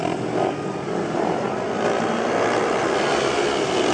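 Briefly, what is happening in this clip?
Several speedway bikes' 500 cc single-cylinder methanol engines racing round a dirt oval, several at once, their pitch wavering up and down as the riders accelerate down the straights and back off into the turns.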